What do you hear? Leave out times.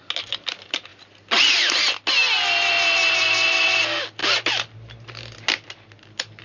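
Cordless drill run in short bursts while a step drill bit is fitted into its keyless chuck, the chuck ratcheting as it spins tight.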